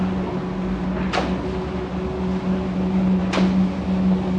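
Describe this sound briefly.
Steady engine hum of concrete-pour machinery.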